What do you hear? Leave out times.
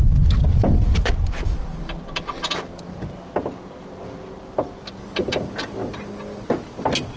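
Scattered light metallic clicks and knocks as the front strut's top-mount bolts are started by hand from above while the strut and coil spring assembly is held up into the suspension tower from below.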